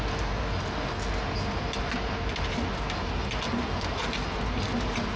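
Scattered light clicks and rattles of a car door latch assembly and its cables being handled and worked into the door cavity, over a steady low hum.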